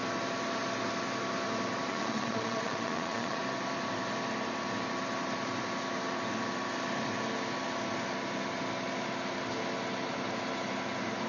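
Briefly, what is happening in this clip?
Heavy diesel engines of a concrete mixer truck and a truck-mounted concrete pump running steadily at constant speed, a dense unchanging hum.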